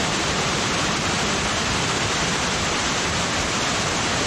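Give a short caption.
Steady rush of the Kuang Si Falls cascades spilling over tiered terraces of pools, an even, unbroken hiss of falling water.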